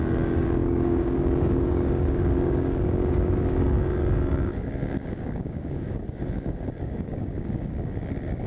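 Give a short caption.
Sport motorcycle engine running at a steady cruise, its note holding an even pitch over a rush of wind and road noise.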